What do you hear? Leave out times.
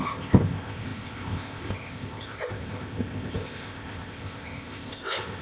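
CSX freight train's covered hopper cars rolling past close by: a steady rumble of steel wheels on rail, broken by sharp clanks and brief squeals.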